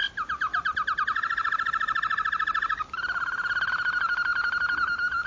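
Waterslager canary singing its deep tours: a short held note, then a fast trill of repeated notes lasting nearly three seconds, then after a brief break a lower, smoother rolling trill that runs on.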